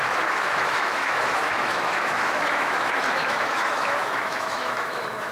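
Audience applauding steadily, the applause dying down near the end.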